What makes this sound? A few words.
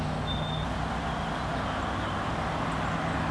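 vehicle engine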